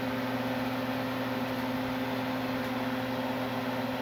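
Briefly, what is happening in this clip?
Steady hum of a kitchen exhaust fan running, with a constant low drone and even hiss, and a few faint clicks scattered through.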